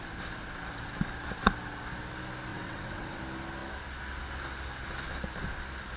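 Engine of an open-sided passenger vehicle running at low road speed, heard muffled through an action camera's waterproof housing. Two sharp knocks come about a second and a half and one and a half seconds in, the second the loudest.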